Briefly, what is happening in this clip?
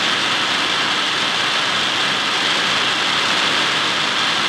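Steady, even hiss with nothing distinct standing out: no ball bounces, whistles or voices.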